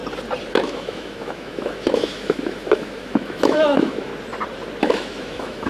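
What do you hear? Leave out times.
Tennis rallies on a grass court.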